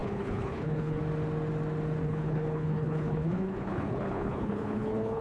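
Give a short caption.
A car engine accelerating hard, heard from inside the car.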